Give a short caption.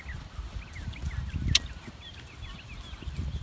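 Hoofbeats of a six-week-old Westphalian colt trotting and cantering on grass and dirt, irregular soft thuds and clicks.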